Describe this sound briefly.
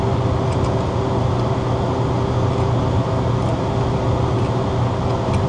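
A steady low mechanical hum, with a few faint, light metal clicks as needle-nose pliers work small parts inside a distributor.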